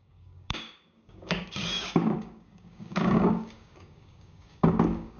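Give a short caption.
Hammer knocking on a Dana 60 differential carrier to drive the ring gear off.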